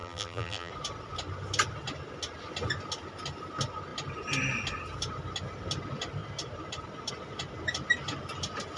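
Vehicle engine running low and steady while a turn-signal indicator ticks evenly, about three ticks a second, for a left turn.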